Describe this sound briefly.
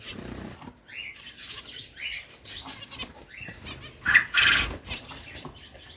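Zebra finches chirping and calling again and again.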